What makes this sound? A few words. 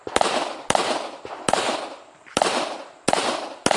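pistol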